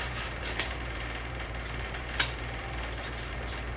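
Box cutter slicing open a wrapped mail package: a few faint scrapes and clicks, the sharpest about two and a half seconds in, over a steady low hum.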